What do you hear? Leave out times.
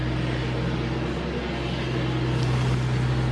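Steady low mechanical hum, even in pitch and level.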